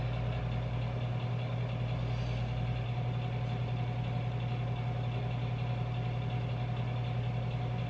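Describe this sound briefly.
A steady low mechanical hum, like a fan or small motor running.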